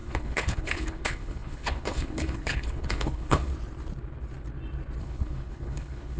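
A deck of tarot cards being shuffled by hand: a run of irregular quick clicks, with a louder one a few seconds in and another near the end, over a steady low rumble.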